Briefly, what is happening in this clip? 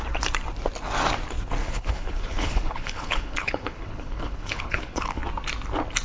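Close-miked chewing and crunching of raw shrimp.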